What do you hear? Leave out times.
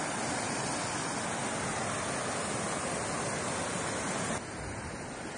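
Fast river running over boulders and carrying slush ice (shuga) and broken ice, a loud, steady rushing noise.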